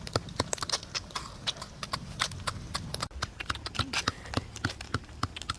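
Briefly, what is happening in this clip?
Beaten egg frying in a black iron wok, spitting and popping in a dense crackle of sharp clicks.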